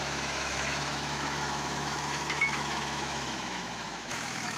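Mahindra 575 Yuvo Tech Plus tractor's diesel engine running steadily, its low note fading away near the end.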